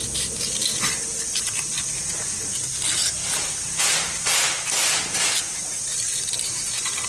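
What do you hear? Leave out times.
A hand working a replacement axle bushing into the aluminium axle bore of a Ford 6F35 transmission case.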